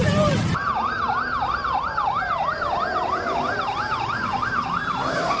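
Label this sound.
siren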